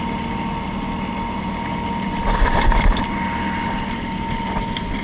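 Fishing lure, pliers and landing net being handled in a boat, with a short run of knocks and rustles a little past the middle, over a steady background hum.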